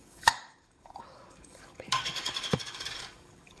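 A glass jar of pasta sauce being handled and opened: a sharp click about half a second in, then about a second of rough, rasping scraping from the lid.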